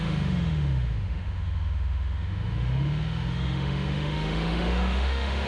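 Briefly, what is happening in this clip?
2022 Lexus IS 500 F Sport Performance's 5.0-litre naturally aspirated V8 free-revving while parked, heard at the exhaust.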